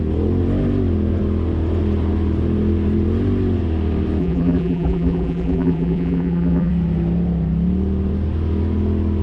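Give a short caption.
Polaris RZR side-by-side engine running under throttle, heard from the cab, its pitch rising and falling as the throttle is worked.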